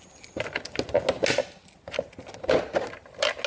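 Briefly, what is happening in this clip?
Plastic body shell of a Hobao RC truck being handled: irregular clicks, taps and crinkles as it is pressed on and lifted.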